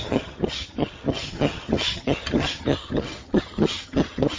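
Air pump inflating an inflatable boat, worked in quick, even strokes of hissing air about three a second; the boat is nearly fully inflated.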